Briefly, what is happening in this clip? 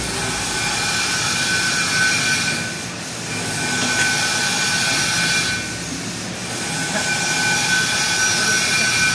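Metal lathe running.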